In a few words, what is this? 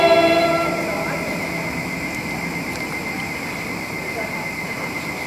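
train horn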